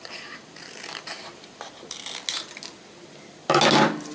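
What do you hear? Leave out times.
Paper and craft materials being handled on a desk: light rustles and small clicks.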